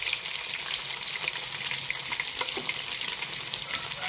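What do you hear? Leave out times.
Banana-blossom and minced-pork fritters frying in hot oil in a pan: a steady crackling sizzle.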